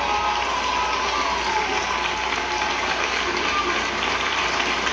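Large theatre audience applauding steadily, with some voices shouting over it in the first two seconds.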